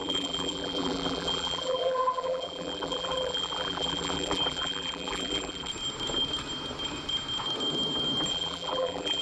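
Mountain bike rolling fast downhill on a dirt trail: tyre noise over loose dirt, the bike rattling, and wind on the handlebar camera's microphone. A steady high-pitched whine runs throughout, and there is a short squeal about two seconds in.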